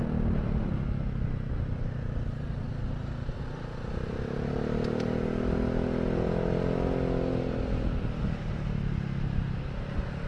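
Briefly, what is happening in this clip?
Honda Vario scooter's single-cylinder engine running through a cheap aftermarket racing silencer while riding. Its pitch rises and falls several times as the throttle is opened and eased, over wind rumble on the microphone.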